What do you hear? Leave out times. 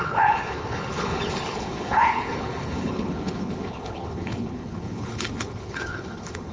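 A dog barking and yelping.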